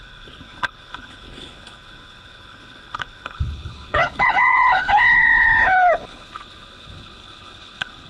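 A rooster crowing once, about three and a half seconds in: a cock-a-doodle-doo of about two seconds, rising quickly, holding, then falling away at the end, over a faint steady high hum.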